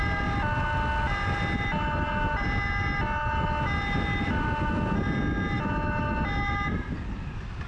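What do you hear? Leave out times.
Emergency siren sounding a two-tone pattern, switching steadily back and forth between two pitches, over wind and road noise from a moving motorcycle.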